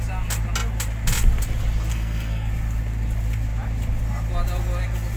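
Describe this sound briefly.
Steady low hum of a fast passenger ferry's machinery, heard inside the passenger cabin, with passengers chattering in the background.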